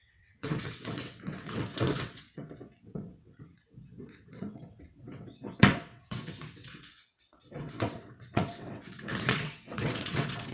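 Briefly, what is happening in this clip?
Hand-cranked K'nex Archimedes screw turning, its plastic rods and connectors rattling and clicking in uneven bursts as a plastic ball tumbles inside the helix.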